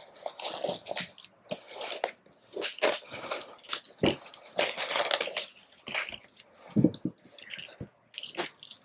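Clear plastic shrink-wrap being peeled and torn off a large book, crinkling and crackling unevenly, with a couple of dull knocks as the book is handled.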